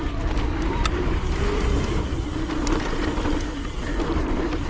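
Wind rushing over the microphone and tyres rolling on a dirt trail as a mountain bike rides at speed, with a steady wavering hum underneath.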